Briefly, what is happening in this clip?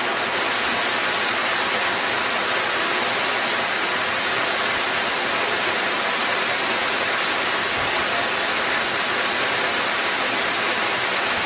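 La Mina Falls pouring into its plunge pool: a steady, unbroken rush of falling water.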